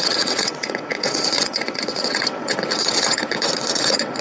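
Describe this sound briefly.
Screwdriver backing out the screws of a finned metal heatsink: a steady run of small metallic clicks, scrapes and clinks.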